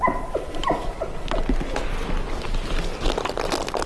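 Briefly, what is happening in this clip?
Elk calls.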